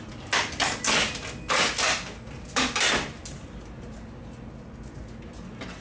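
A quick run of short scraping and clattering noises from hands working on the TV's LED backlight strips on the sheet-metal back panel, about seven in the space of three seconds, then only a low background.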